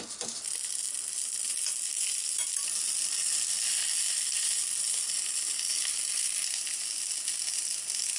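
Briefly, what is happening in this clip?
Food sizzling loudly in a hot pan or on a griddle.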